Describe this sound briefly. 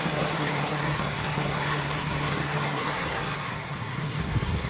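Cummins ISC inline-six diesel of a Freightliner M2 dump truck idling steadily.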